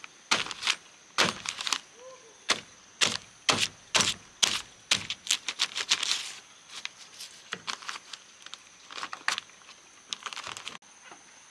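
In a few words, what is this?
strikes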